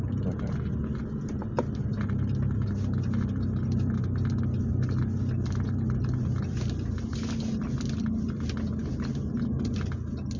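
A light truck's engine running steadily at low speed, heard from inside the cab as it crawls over icy snow, with scattered faint crackles.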